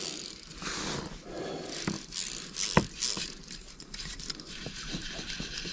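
Fly reel being wound by hand: uneven runs of small clicks from its ratchet, with scraping from line and fingers on the spool, and one sharp click about two and a half seconds in.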